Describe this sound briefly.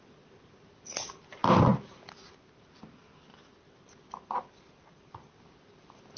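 Mostly near silence, broken by a few brief rustles and crinkles of a satin ribbon and a paper tag being handled and knotted.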